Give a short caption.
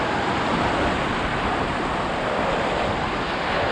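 Rushing whitewater of river rapids around an inflatable raft, with wind on the microphone.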